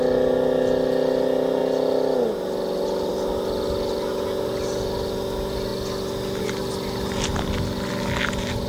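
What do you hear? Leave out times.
Holden VK Commodore's 5.0-litre V8 through a 3-inch exhaust, heard from a distance as the car pulls away: a steady droning note.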